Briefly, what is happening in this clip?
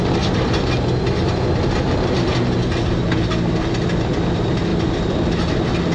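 Schynige Platte Railway electric rack train running down its Riggenbach rack line.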